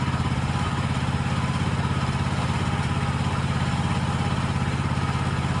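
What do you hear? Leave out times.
Small gasoline engine on a Woodland Mills HM130MAX bandsaw mill running steadily without load.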